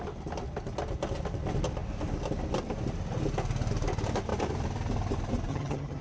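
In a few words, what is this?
car door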